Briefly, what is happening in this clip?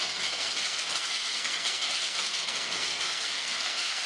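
A tall sculpture of stacked thin wooden slats collapsing.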